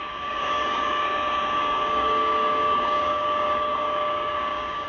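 Tecsun PL-990x shortwave radio tuned to 15 MHz, receiving the WWV and WWVH time-signal stations at once over static hiss. Their steady audio tones blend into a double tone, with a faint tick about once a second, because the two stations' signals are mixing on the same frequency.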